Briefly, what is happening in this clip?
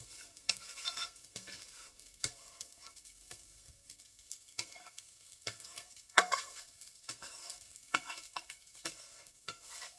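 Spatula stirring and scraping food in a pan on the stove: a run of irregular scrapes and knocks.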